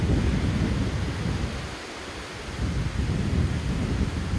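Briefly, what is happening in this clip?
Ocean surf washing onto a sandy beach, a continuous rush, with wind buffeting the microphone in low gusts.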